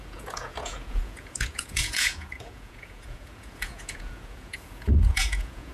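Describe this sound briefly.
Scattered sharp clicks and light knocks from handling a plastic wall switch panel and its cable while wiring it.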